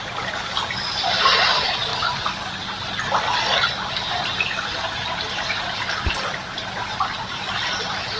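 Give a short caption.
Water trickling, with many small drips and splashes.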